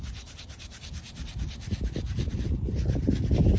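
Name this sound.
scrub brush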